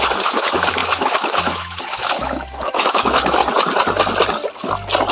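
Muddy water splashing and sloshing as a plastic toy cement mixer truck is swished and scrubbed by hand in a shallow trough of water, with two brief lulls.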